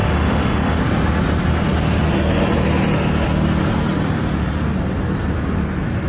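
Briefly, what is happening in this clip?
Road traffic on a city street.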